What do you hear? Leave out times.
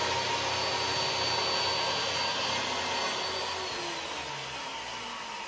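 Corded circular saw fitted with a new Diablo 7-1/4-inch 24-tooth framing blade, running at a steady high whine as it cuts through a countertop.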